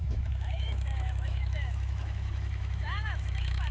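IMT 539 tractor's three-cylinder diesel engine, heard from a distance as a steady low drone while ploughing. A faint voice calls out from afar about a second in and again near three seconds.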